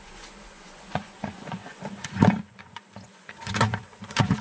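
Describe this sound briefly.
Irregular clicks, scrapes and knocks inside a plastic bucket holding a Japanese mitten crab: the crab's legs scrabbling on the plastic and a hand moving in the bucket.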